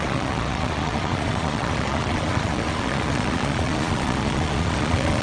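Motorcycle engines running steadily as the bikes ride through floodwater, over a wash of water sloshing around wading legs and pushed bicycles.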